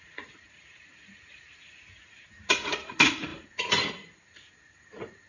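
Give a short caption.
Glass pan lid clattering against a metal frying pan.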